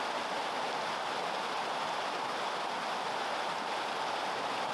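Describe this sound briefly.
Steady rush of a fast, shallow creek running over rocks and riffles.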